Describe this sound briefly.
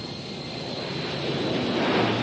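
BAe 146 jet airliner's four Lycoming ALF 502 turbofans during a low display flypast: a steady jet rumble with a thin high whine that slowly drops in pitch.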